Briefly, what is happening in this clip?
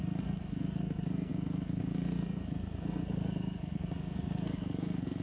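Enduro dirt bike engine running at a steady pace while riding, heard from on the bike, with the bike clattering over rough trail.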